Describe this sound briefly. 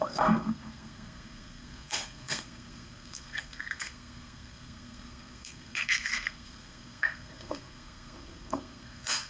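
Eggs tapped against the edge of a metal fork to crack their shells: sharp clicks, often two in quick succession, with short crackling bursts as shells are broken open. Four eggs are cracked one after another.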